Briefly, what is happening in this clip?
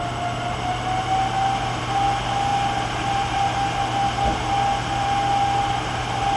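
Twin cooling fans of an MSI GTX 670 Power Edition graphics card (Twin Frozr cooler) whirring with a steady whine as their speed is set in steps.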